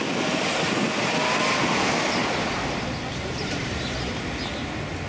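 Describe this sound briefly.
Road traffic: a motor vehicle passes.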